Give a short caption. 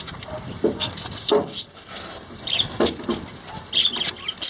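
Young kittens scrabbling at the sides of a cardboard box and pattering on a concrete floor: irregular small clicks, scratches and knocks.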